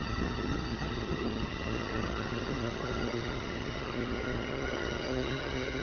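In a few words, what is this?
passenger train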